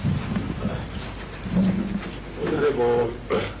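Rustling and low knocks of handling noise picked up by the table microphones as people move and pass documents, with a man's voice starting about three seconds in.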